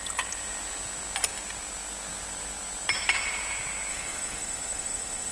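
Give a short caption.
Chalice and other altar vessels handled on the altar after communion.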